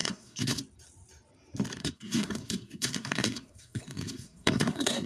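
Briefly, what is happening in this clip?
Handling noise from a phone held against the body: irregular bursts of rustling, scraping and sharp clicks as the microphone rubs on skin and clothing.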